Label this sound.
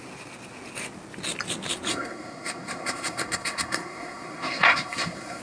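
wire brush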